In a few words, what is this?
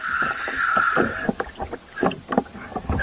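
fishing reel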